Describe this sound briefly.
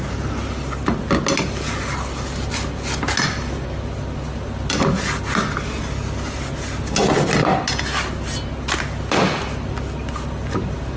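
Kitchen utensils knocking, tapping and scraping against a nonstick frying pan, in irregular sharp clicks, over a steady low hum.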